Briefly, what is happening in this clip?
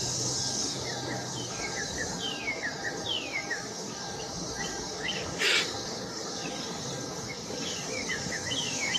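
Steady high-pitched drone of a cicada chorus, with many short falling chirps of a small bird and a few sharp clicks.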